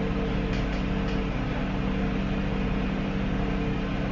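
A machine running with a steady hum, with a few faint clicks about a second in.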